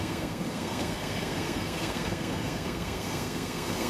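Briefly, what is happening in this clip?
An InterCity 225 train's Mark 4 coaches rolling steadily past as the Class 91-hauled train pulls out, with wheels clacking over the rail joints.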